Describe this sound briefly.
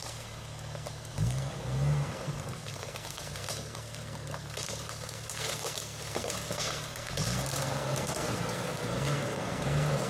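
Jeep Wrangler TJ's engine pulling at low revs as it crawls through a ditch.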